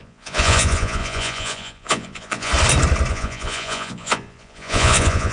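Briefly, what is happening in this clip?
Three hard pulls on the recoil starter of a Polaris Colt 250 single-cylinder two-stroke snowmobile engine. Each pull cranks the engine over in a quick burst of chuffing that stops as the pull ends, with a click as the rope rewinds. The engine does not catch, from a lack of spark or fuel.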